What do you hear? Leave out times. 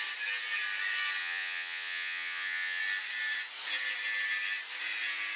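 Angle grinder grinding a tool-steel axe drift clamped in a vise, the disc running hard against the steel with a few brief dips where it eases off.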